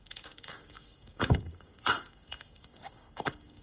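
Drunk Elephant Lala Retro Whipped Cream jar being opened and handled: a short crinkly rustle as the lid is twisted, then a knock with a low thud about one and a half seconds in, followed by a few sharp taps and clicks against the jar.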